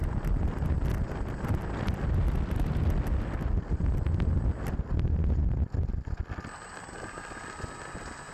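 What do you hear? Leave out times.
Wind buffeting a small onboard camera's microphone, a loud low rumble that comes in gusts.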